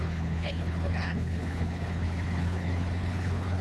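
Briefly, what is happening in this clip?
Scania 113H truck's 11-litre straight-six diesel engine running under way, heard from inside the cab as a loud steady drone.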